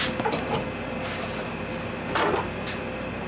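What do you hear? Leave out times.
Handling noise from work on a hanging bear paw.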